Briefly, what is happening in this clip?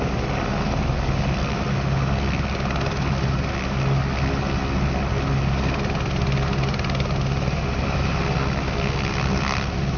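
Helicopter turbine engine and rotor running, a loud steady drone with a low beat.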